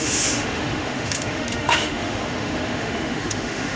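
Steady hum inside a parked car's cabin. Near the start there is a brief hiss as a soda bottle cap is twisted, and a few light clicks follow from the bottle and packaging being handled.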